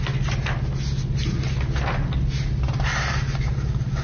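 Pages of a thick printed book being turned by hand: irregular paper rustles and soft flaps, over a steady low hum.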